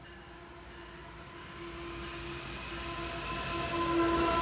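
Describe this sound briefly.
Union Pacific freight train's lead diesel locomotives approaching and passing.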